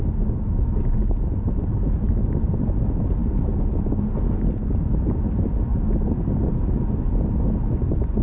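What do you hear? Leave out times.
Steady road noise from inside a moving car: tyres rolling on a concrete road and the engine at cruising speed, a constant low rumble with a faint steady hum.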